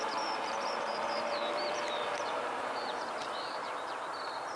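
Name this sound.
paramotor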